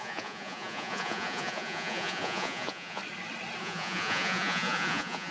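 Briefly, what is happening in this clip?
Rain falling on tree foliage.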